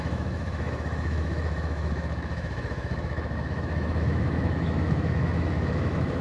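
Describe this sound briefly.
Motorcycle engine running steadily while riding, with the low rumble of road and wind noise on the camera's microphone.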